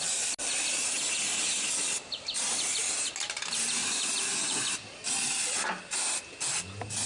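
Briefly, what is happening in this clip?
Hissing spray in repeated on-off bursts.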